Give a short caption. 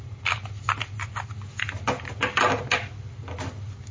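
3D-printed plastic infinity cube being folded and flexed by hand: scattered sharp plastic clicks and clacks as the pieces snap and swing on their hinges.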